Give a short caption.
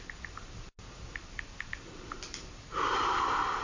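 Scattered faint small clicks.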